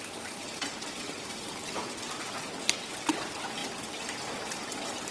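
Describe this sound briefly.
Water trickling steadily in an indoor fountain pool.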